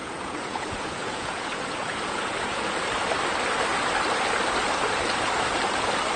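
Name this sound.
water feature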